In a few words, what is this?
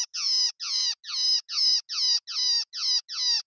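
babbler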